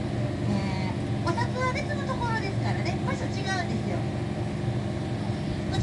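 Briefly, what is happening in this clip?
Amphibious duck-tour bus afloat, its engine running with a steady low drone as it cruises on the river, with passengers' voices chatting over it.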